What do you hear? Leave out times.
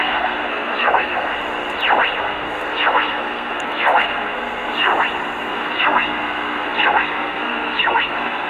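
Shortwave signal on 4575 kHz from a Grundig G8 Traveler II portable radio.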